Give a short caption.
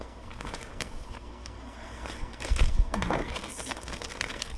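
Plastic-wrapped packs of party treat bags being handled, the packaging crinkling and rustling in short crackles.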